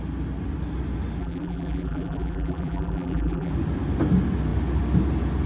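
Tracked excavator's diesel engine running as its steel tracks climb onto a low-loader trailer deck, a steady low rumble with a few sharp knocks about four seconds in and again near the end.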